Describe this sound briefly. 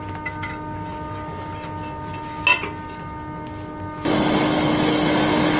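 Belt grinder running steadily with a workpiece pressed against the belt.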